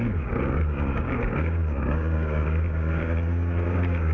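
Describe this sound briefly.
Motocross bike engine running hard under load, its pitch climbing and dropping as the throttle is worked.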